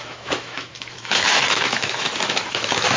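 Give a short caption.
Plastic Takis Blue Heat chip bag crinkling as it is handled, in long bouts with short pauses between.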